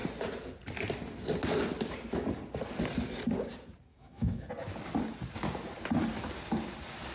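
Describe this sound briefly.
A mailed package being opened by hand: rustling and scraping of the packaging with several sharp knocks and taps.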